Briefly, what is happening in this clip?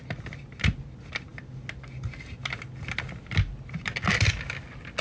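Irregular light clicks and taps of a plastic toy car and a cloth being handled and rubbed on a wooden floor.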